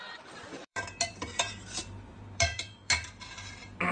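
Clinks of utensils against a steel plate during a meal: about eight short, sharp metallic clicks at uneven spacing, over a low steady hum.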